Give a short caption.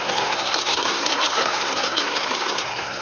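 Small 16mm-scale garden railway locomotive and train running on 32mm-gauge track.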